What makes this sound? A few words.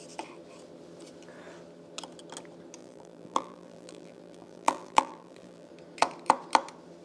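snap-ring pliers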